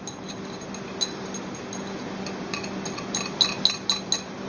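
Metal spoon clinking and scraping against a glass bowl as the dressing is scooped out of it, light scattered clinks that come thickest in the second half.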